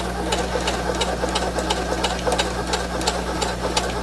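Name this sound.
sewing machine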